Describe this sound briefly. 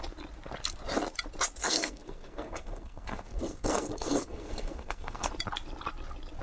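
Close-miked wet chewing and mouth smacking of gelatinous braised pork with glass noodles in broth, a run of irregular small clicks and squelches.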